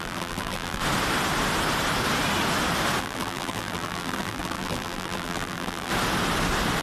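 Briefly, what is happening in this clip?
Shallow waterfall cascading down sloping rock slabs: a steady rush of water.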